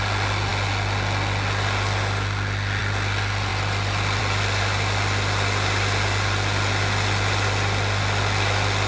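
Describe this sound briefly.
Electric blower fan running steadily.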